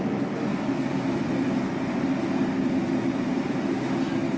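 Tap water running steadily into a stainless steel sink, over a loud, constant machine hum.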